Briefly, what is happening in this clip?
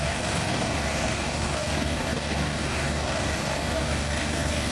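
Antique John Deere tractor engine running hard under load as it pulls the weight-transfer sled, a steady loud engine sound whose low note shifts a couple of times.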